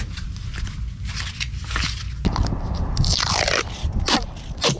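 Duct tape being pulled off the roll and torn: small crackles of handling, then one long rip about three seconds in and two short sharp tears near the end.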